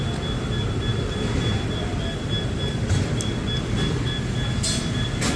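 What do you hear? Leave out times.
Steady low rumble of road traffic.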